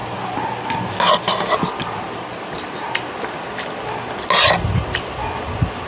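Eating at the table: light clinks and rustles as food is picked from a plate by hand, with one sharp knock against the dish about two-thirds of the way through, over a faint steady hum.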